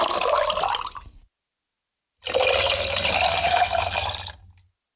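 A mixed drink poured in a long stream from one metal cocktail shaker tin into another, splashing into the tin, twice, each pour about two seconds long. This is the back-and-forth 'throwing' method of mixing a cocktail.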